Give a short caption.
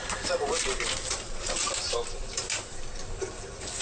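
Indistinct voices murmuring, mixed with the rustling and clatter of paper and plastic transfer sheets being handled and peeled on a counter.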